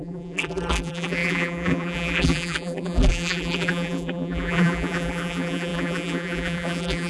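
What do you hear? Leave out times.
Spinning reel being cranked to wind in line, with a few sharp knocks from handling.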